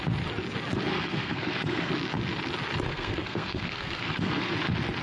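Aerial firework shells bursting in quick, irregular succession: about one to two heavy bangs a second with smaller pops between, over a steady crackle.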